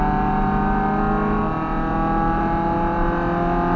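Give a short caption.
Car engine heard from inside the cabin under hard acceleration on track, its pitch climbing steadily through each gear and dropping sharply at every gear change, several times over.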